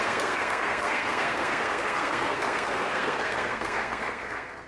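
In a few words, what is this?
applause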